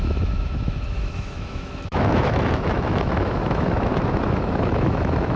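A vehicle running along a road, its steady low rumble mixed with wind rushing over the microphone. About two seconds in, the sound breaks off for an instant and comes back as a louder, hissing rush.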